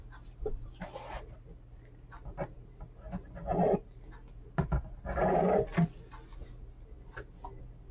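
Hands handling and rubbing a cardboard box and paper packing on a table, with scattered light knocks and taps. There are two louder rubbing passages, a short one about three and a half seconds in and a longer one about five to five and a half seconds in.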